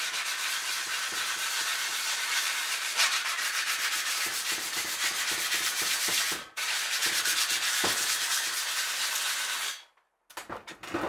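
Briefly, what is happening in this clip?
Sandpaper rubbed by hand over a welded metal fitting's flange through wet epoxy: quick back-and-forth scratching strokes in several stretches, broken by short pauses and one longer pause early on.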